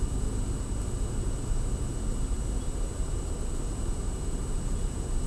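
Steady low hum with a faint hiss: background room noise, even and unchanging, with no distinct events.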